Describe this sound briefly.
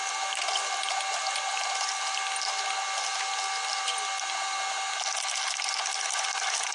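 Pumpkin seeds and pulp dropped into a glass mixing bowl: a few sharp knocks, each leaving a brief ring from the glass.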